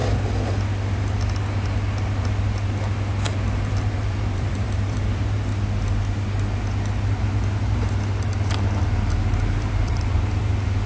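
Aquael FAN-2 plus internal aquarium filter running with a steady low hum, with faint scattered ticks over it.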